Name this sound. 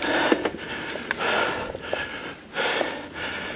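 breathing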